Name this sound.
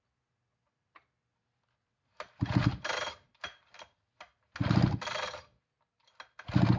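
chainsaw starter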